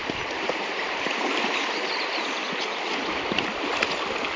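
River water flowing over a stony riverbed: a steady rushing, with a few faint ticks.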